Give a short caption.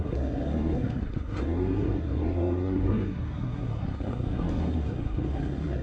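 Dirt bike engine ridden hard, heard onboard: the revs climb and drop over and over with throttle and gear changes. A few short sharp knocks come through from the bike over the rough trail.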